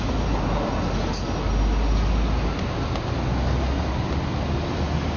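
Steady low rumble of heavy machinery with a constant wash of background noise; the low end swells and eases a little.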